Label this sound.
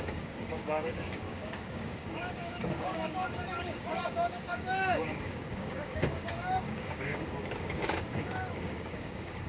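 vehicle engine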